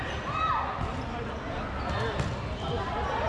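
Dodgeballs bouncing and thudding on a gym floor, mixed with players' shouts and chatter.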